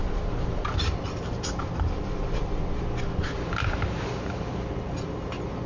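Knife paring a thin continuous sheet off a daikon radish: faint, scattered scratchy slicing sounds, with one louder crisp cut about four seconds in.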